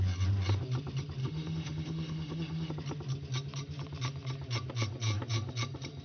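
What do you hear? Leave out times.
Converted ceiling fan motor generator spun by hand.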